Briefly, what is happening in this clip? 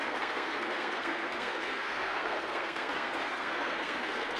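A hailstorm: heavy rain mixed with falling hailstones, a loud, steady hiss thick with small ticking impacts.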